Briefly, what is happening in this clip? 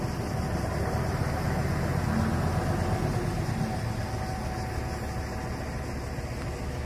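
Diesel engines of heavy earthmoving machinery and dump trucks running, a steady low drone throughout.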